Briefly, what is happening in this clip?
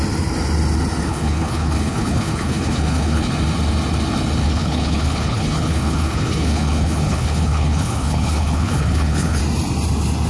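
Combine harvester's diesel engine running steadily while it cuts standing paddy, a constant hum over a heavy low rumble.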